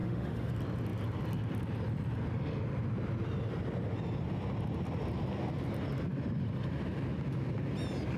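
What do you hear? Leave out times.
Wind buffeting the camera microphone: a steady, loud low rumble.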